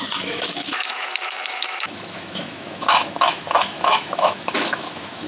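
Wooden pestle crushing dry pumpkin seeds in a wooden mortar, a quick run of sharp crunching clicks. About two seconds in it changes to a spoon scraping the ground seed out of the mortar in a series of short scrapes.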